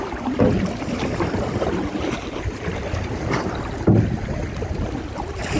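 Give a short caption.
Canoe paddle strokes dipping and pulling through flat water, with water washing along the canoe's hull and a little wind on the microphone.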